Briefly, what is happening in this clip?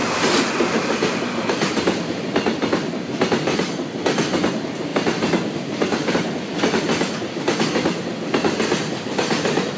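Freight train of tank wagons hauled by a DD51 diesel locomotive passing close by.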